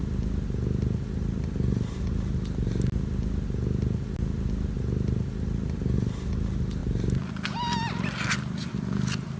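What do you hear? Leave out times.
Scottish Fold mother cat purring steadily and closely, a continuous low pulsing rumble, while her newborn kittens nurse.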